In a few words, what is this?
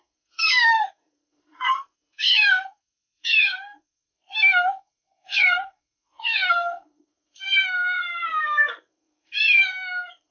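kitten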